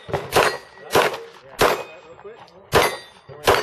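Handgun shots at a steel plate rack, six in quick succession about every half second with a slightly longer pause before the last two, each followed by the short ring of a steel plate being hit.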